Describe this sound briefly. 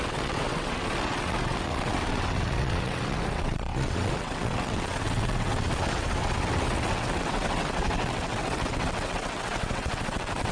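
50 W JPT fiber laser engraver ablating a metal dog tag, a steady rapid crackling buzz as the beam repeatedly passes over the tag, over the steady noise of a fume-extraction fan.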